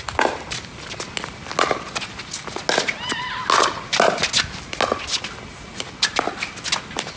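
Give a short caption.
Pickleball rally.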